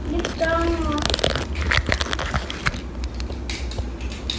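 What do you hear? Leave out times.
Handling noise from a phone being moved and set down: rustling, scattered clicks and knocks.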